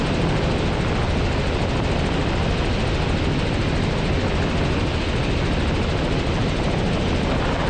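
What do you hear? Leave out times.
Robinson R44 helicopter in steady cruising flight, heard from inside the cockpit: an even, unbroken drone of engine and rotors.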